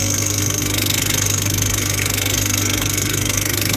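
Water pump of a Laurastar 535 steam-generator iron running with a very loud, steady buzz and not cutting out. The repairer takes the pump's nonstop running for a fault, possibly inside the pump section.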